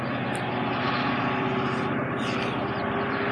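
Diesel freight locomotive engine working as the train gets under way, a steady droning hum that grows a little louder about half a second in.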